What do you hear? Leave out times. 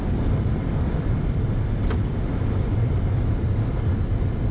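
Lexus RX400h driving across a salt flat: a steady low rumble of tyres and drivetrain, heard from inside the cabin.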